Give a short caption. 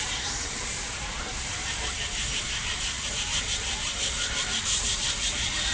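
Tyres of a 1/6-scale FMS Jimny LJ1 RC crawler rolling over dry leaves and dirt, a steady rustling hiss.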